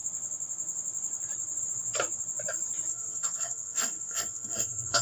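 A steady high-pitched trill, with a handful of short clicks and taps in the latter half.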